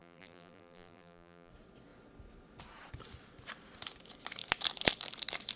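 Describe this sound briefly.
Foil wrapper of a trading-card pack being torn open and crinkled.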